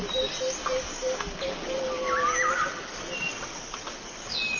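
Tropical forest ambience: birds whistling and chirping, with a louder warbling call about two seconds in, over a faint pulsing insect drone that stops about halfway.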